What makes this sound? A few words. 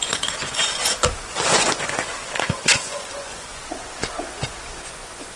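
hatchet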